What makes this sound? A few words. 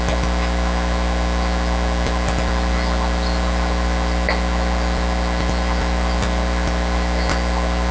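mouse click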